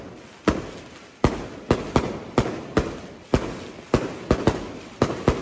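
Daytime aerial fireworks (festa petards) bursting overhead: a rapid, irregular series of about fifteen sharp bangs, two to three a second, each trailing off in a short echo.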